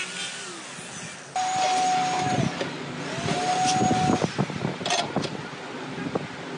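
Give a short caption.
Woodworking tools at work.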